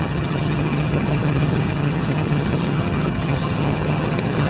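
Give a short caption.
Small fishing boat's engine running steadily: a loud, low, even hum with no change in pace.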